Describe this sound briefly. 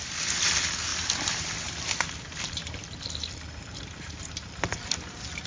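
A peeled lime squeezed by hand, its juice dribbling into a metal wok, over a steady low rumble, with a few sharp clicks.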